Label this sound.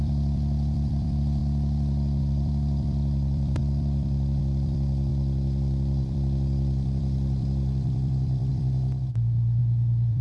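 car engine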